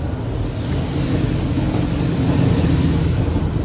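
Steady low background rumble, like distant traffic, with a single sharp click right at the start.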